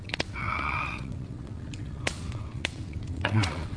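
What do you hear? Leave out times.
Wood campfire crackling, with sharp irregular pops scattered throughout over a steady low rumble.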